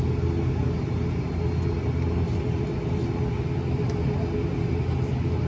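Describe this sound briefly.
Steady drone of an ATR 72-600's twin turboprop engines and propellers heard inside the passenger cabin: a low, even hum with several level tones that hold their pitch.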